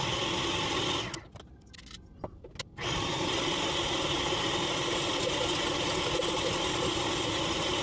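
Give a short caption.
Countertop blender running in spells while blending a cashew, water and non-dairy milk base for vegan mayo.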